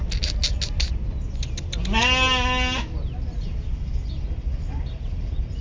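Sheep bleating once, about two seconds in: a single call of about a second that rises at its start and then holds its pitch. In the first second comes a quick run of sharp clicks.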